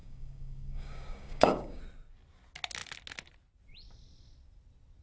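A sharp knock about a second in, then a short clatter of clicks, then a single bird-like call that rises and holds for under a second.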